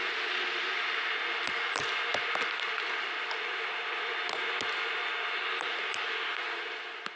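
Steady outdoor background hiss with a faint hum at an empty, snow-covered railway station, broken by a dozen or so scattered sharp ticks and clicks. The sound fades out shortly before the end.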